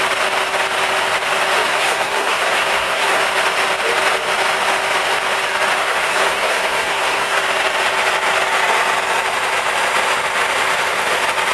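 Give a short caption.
Steady in-flight noise of a jet at high-altitude cruise: an even rush of airflow with a constant hum underneath.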